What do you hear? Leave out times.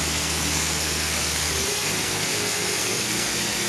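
Waterfall cascading down a stepped rock face, heard from its base: a loud, steady rush of falling water and spray.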